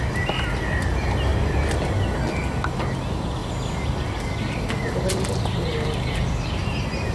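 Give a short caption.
Small songbirds singing, with repeated high trills and chirps, over a steady low rumble of outdoor background noise.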